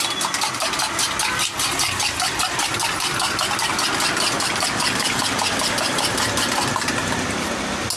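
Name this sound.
egg beating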